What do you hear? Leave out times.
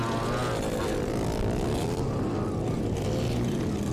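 Two-stroke motocross dirt bike engine at race pace, heard from on the bike.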